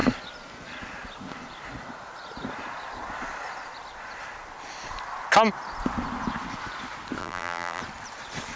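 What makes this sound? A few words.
dog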